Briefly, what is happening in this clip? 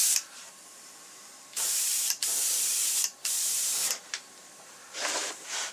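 Airbrush spraying paint, a thin hiss of compressed air in many short bursts as the trigger is pressed and released, with a couple of longer pauses.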